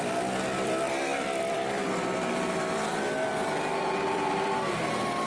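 Several racing scooter engines revving hard as they race, their pitch climbing and dropping together as the riders accelerate and back off through corners.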